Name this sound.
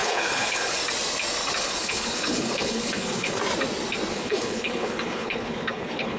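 truck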